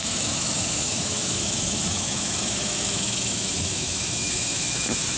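Steady high-pitched insect buzzing over a low rumble.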